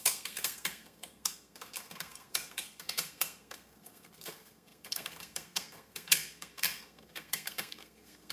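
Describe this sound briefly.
Irregular light clicks and scratches of cats' claws on a corrugated cardboard scratcher, as a Norwegian Forest Cat on top and a black-and-white cat inside it paw and bat at each other.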